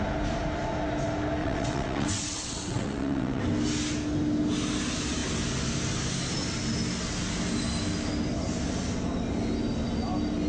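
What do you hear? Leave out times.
WAM4 electric locomotive hauling a passenger train slowly past along the platform: a steady electric hum over the rumble of wheels rolling on the rails.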